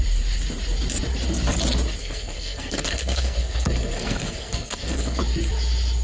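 Bubba fillet knife slicing and scraping along a redfish on a cutting board, with handling rustles and two sharp taps about four and five seconds in, over a low rumble.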